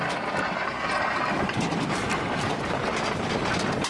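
Land Rover Defender driving over a rough, rocky dirt track, heard from its open back: the engine runs steadily with frequent knocks and rattles as the body bounces over the rocks.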